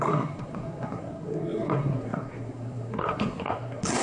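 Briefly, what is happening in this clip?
Small scattered clicks of gummy bears being handled and dropped into clear plastic popsicle molds.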